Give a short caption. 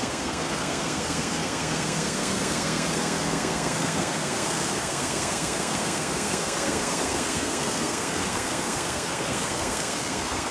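Rough sea surf breaking on a beach.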